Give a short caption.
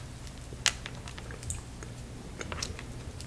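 Close-miked chewing and biting of tiramisu cake eaten by the spoonful, with many short, sharp mouth clicks throughout.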